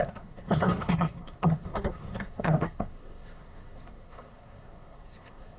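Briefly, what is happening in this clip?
Wooden pieces and hand tools being handled at work.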